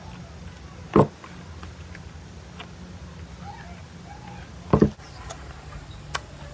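Two loud knocks on a wooden table with a faint low hum underneath: one about a second in, then a quick double knock near five seconds in.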